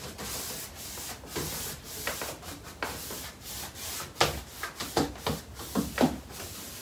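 Paintbrush bristles working wet chalk paint across the painted wooden drawer fronts of a mahogany chest: faint, irregular brushing and scrubbing strokes, a few sharper ones in the second half.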